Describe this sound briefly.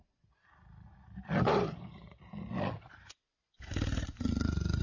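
Leopard vocalising.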